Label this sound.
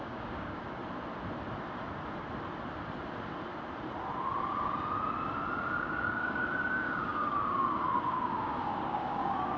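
siren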